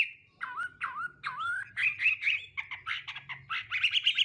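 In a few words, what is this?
hwamei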